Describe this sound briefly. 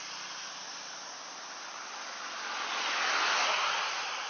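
Road traffic passing by: about four vehicles go past one after another, each rising and fading as a rush of engine and tyre noise, the loudest one late on.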